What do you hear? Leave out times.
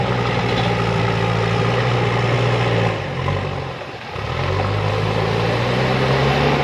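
JCB backhoe loader's diesel engine working hard as the machine climbs the dirt mound with its front bucket, growing steadily louder as it comes closer.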